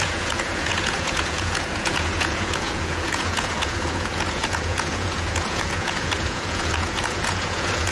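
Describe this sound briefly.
HO-scale model train cars rolling on KATO Unitrack sectional track: a continuous, dense clatter of small wheels over the rail joints. A steady low hum runs underneath.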